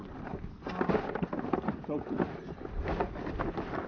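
Miniature Hereford cattle crunching and chewing feed cubes at a trough: irregular crackling clicks.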